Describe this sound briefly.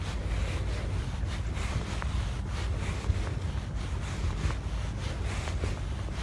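Footsteps of a person walking outdoors, with rubbing and handling rustle, many faint scattered ticks, and a low steady rumble underneath.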